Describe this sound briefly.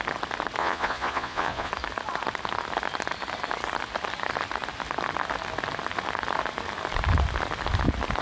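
Steady rain falling, a dense even pattering of drops.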